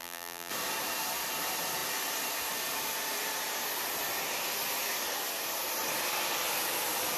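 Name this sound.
hair dryer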